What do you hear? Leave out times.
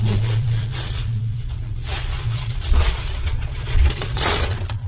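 Plastic bag crinkling as groceries are handled, with several sharp knocks of items set down on the counter.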